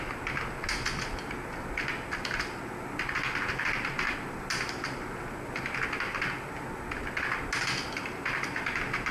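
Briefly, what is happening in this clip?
Computer keyboard typing in short runs of rapid keystrokes with brief pauses between them.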